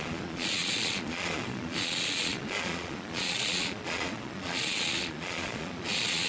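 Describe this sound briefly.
Bhastrika (bellows breath) pranayama.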